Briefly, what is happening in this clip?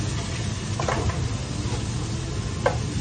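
Food sizzling in a wok on a restaurant stove over a steady low roar, with three sharp metallic clanks of a utensil against metal.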